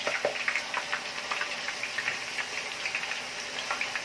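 Potato slices deep-frying in hot oil: a steady sizzle with constant fine crackling, while a metal skimmer stirs them apart in the pan.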